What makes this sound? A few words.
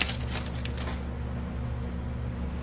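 booster pack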